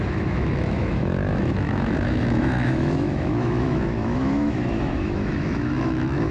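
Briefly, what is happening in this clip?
Motocross bike engine under race load, revving up and down again and again as the rider opens and closes the throttle and shifts through the gears, heard close up from on the bike.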